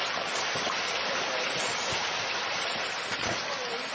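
Steady rush of a stream flowing beneath a log footbridge. A single sharp knock comes about three and a half seconds in.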